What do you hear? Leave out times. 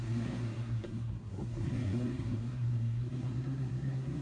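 Ford Mustang GT 4.6-litre V8, just started and running at idle through new Thrush welded mufflers. The failed mass airflow sensor is unplugged, which is what lets the engine keep running.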